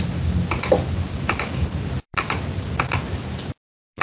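Computer keys being typed, four faint keystrokes about a second apart, each a quick double click of press and release, entering 1/20 into a calculator program.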